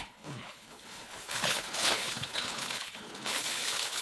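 Clear plastic bag crinkling and rustling as it is handled, an irregular crackle that starts about one and a half seconds in.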